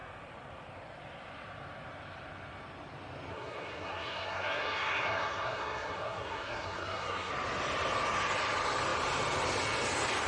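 Air Busan jet airliner on landing approach, its engine noise growing steadily louder as it nears: a steady whine with a rush of jet noise that swells and is loudest near the end.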